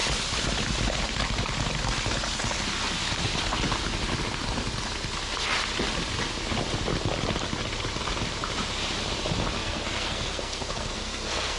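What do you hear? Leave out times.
Wet flowable fill slurry pouring steadily down a concrete truck's chute and splashing into a trench, a continuous rain-like rushing. A low rumble runs underneath.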